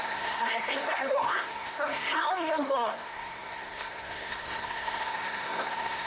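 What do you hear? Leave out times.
KitchenAid stand mixer motor running steadily with its wire whisk whipping egg whites.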